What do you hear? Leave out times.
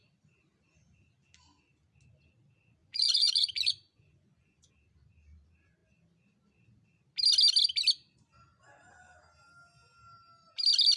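Cucak kerinci (cream-striped bulbul) singing.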